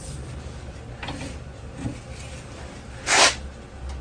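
A wrench and a steel pipe used as a cheater bar are handled on a rear strut bolt. There are faint metal clicks, then one short metal-on-metal scraping rasp about three seconds in as the pipe is worked over the wrench handle.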